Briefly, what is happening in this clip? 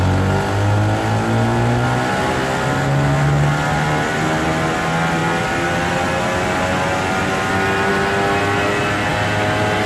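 Ford Focus RS's turbocharged 2.3-litre four-cylinder, with a Mountune tune and aftermarket exhaust, running on a chassis dyno.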